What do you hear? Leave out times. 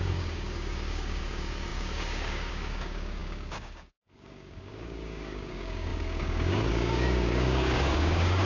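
Daihatsu Rocky 4x4 engine revving up and down as it pushes through slush and mud, its pitch rising and falling again and again.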